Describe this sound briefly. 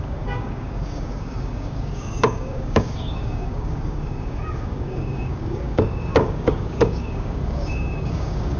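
Cleaver chopping roast meat on a thick round wooden chopping block.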